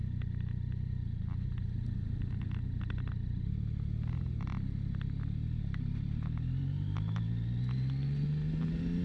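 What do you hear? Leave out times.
Yamaha XSR900's three-cylinder engine idling steadily, with scattered clicks and scrapes of handling close to the microphone.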